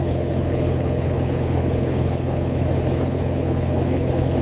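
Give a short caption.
Light aircraft's engine and propeller drone steadily, heard from inside the cabin along with the rush of air.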